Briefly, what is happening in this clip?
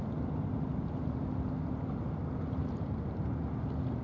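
Steady low drone of ship diesel engines, from a bulk carrier and its escorting harbour tug under way.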